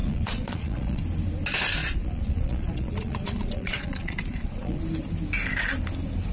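A hen's egg being cracked by hand over a stainless steel bowl: scattered sharp clicks of shell on metal and fingers, and two louder short cracks, about one and a half seconds in and about five and a half seconds in.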